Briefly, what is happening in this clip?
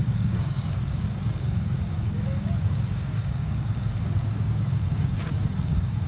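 Insects droning steadily on one high pitch, over a constant low rumble.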